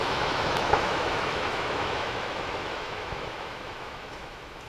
path of seasons, ponds, maribor - tight embrace of frozen rain
beloved trees are breaking all over